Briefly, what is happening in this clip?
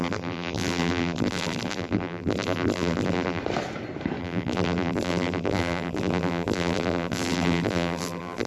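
New Year fireworks going off all around in a dense, irregular run of sharp bangs and pops.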